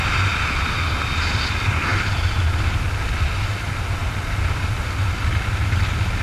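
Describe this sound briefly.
Wind rushing over the microphone of a camera on a paraglider in flight: a steady low buffeting with a fainter hiss above it.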